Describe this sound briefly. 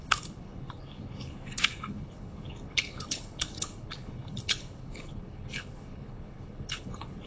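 A person chewing food close to the microphone, with many small irregular clicks and smacks of the mouth and the odd crunch.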